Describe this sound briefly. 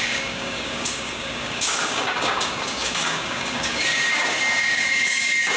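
Automated rip saw line running, with knocks and clatter of boards on the infeed.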